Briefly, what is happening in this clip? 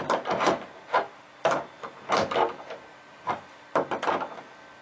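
Crescent wrench clinking and scraping against a nut and elevator bolt as the nut is worked down snug, in short irregular metallic clicks with brief pauses between repositionings of the wrench.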